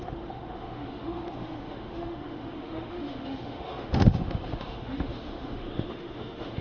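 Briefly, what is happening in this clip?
Steady hum and running-water noise of a live-lobster holding tank's circulation, broken by a few sharp knocks and splashes as the lobsters are handled in the water.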